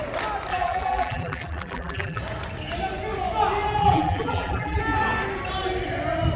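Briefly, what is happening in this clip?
Basketball dribbled on a hardwood gym floor, with repeated bounces, sneaker squeaks and players' and spectators' voices echoing in the gymnasium.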